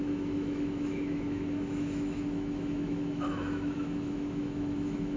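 A steady machine hum with one strong low tone, holding level throughout, with a faint light rustle about three and a half seconds in.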